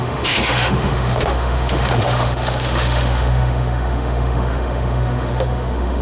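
Steady low hum of an idling boat motor, with a short splash of a hooked trout thrashing at the surface about half a second in and a few light clicks.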